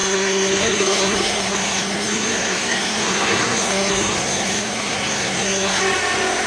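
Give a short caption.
Helicopter's main rotor and tail blades spinning in reverse rotation, driven by a steady high-pitched motor whine over a lower hum and a whirring hiss.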